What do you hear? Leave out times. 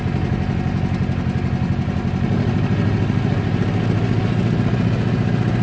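Engine of a slow-moving vehicle running steadily at low speed.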